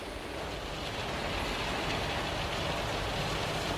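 Drive-through car wash heard muffled from inside the car's cabin: steady rushing of water spraying over the body and windshield, with a low rumble underneath, growing slightly louder.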